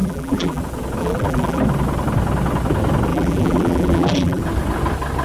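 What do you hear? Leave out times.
Small flatbed truck's engine running as the truck drives off.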